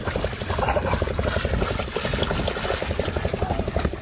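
Splashing of a child's feet wading through shallow river water, over the fast, even putter of a small motor running.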